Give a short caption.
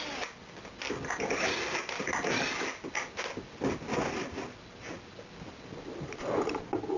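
Cordless drill/driver running in short bursts as screws are driven into the wooden stretcher-bar corners, among sharp clicks and knocks of wood and screws being handled.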